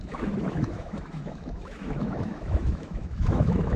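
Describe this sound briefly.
Paddles dipping and pulling through the water in repeated strokes beside a tandem inflatable paddleboard, with wind rumbling on the microphone.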